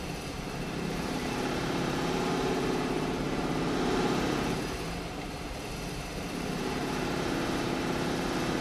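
Steady mechanical hum with hiss, starting abruptly just after the start, swelling a little in the middle and again near the end.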